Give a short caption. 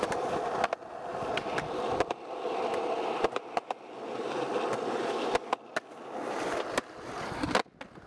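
Skateboard wheels rolling on concrete, the rolling noise swelling and fading, with several sharp clacks of the boards spread through it.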